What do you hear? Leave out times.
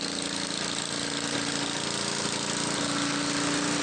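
A motor running steadily at a constant pitch, loud and unbroken, with a mechanical hum and a hiss over it.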